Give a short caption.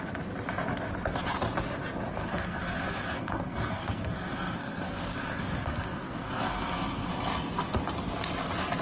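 Hands handling and rubbing across a sheet of watercolour paper: a soft, steady scraping with scattered light clicks.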